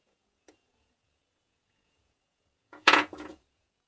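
Battery cells and a soldering iron being handled on a workbench: two short bursts of clattering, the first made of several quick knocks about three seconds in, the second near the end, with a few faint ticks before them.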